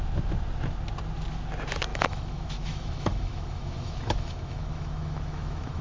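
Mark VII AquaJet XT car wash gantry moving over a car, heard from inside the cabin: a steady low rumble with scattered sharp clicks and taps, a cluster about one and a half seconds in and another about four seconds in.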